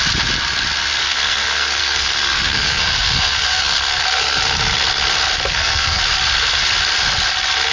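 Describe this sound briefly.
Scale RC vibrating screener running: a steady rattling mechanical whir from its small vibration motor and conveyor drive, with soil and stones rattling over the perforated screen deck.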